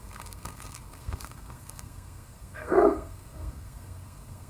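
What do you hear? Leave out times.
A shrink-wrapped plastic Blu-ray case handled and turned over, with faint scattered clicks and crinkles.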